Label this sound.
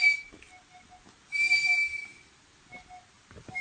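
whistle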